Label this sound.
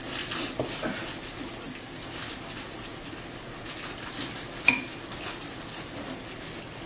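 fork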